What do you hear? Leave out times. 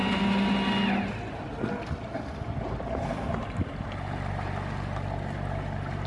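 Stevens 1140 motor cruiser manoeuvring.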